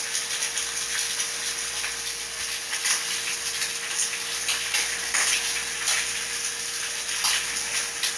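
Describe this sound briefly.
Ripe bananas being peeled and handled on a wooden cutting board: scattered soft clicks and taps of peel and fingers against the board.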